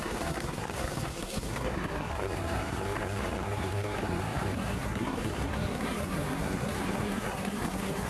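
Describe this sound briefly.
Remote-controlled hovercraft's motor and fan running steadily, heard close up, with wind on the microphone.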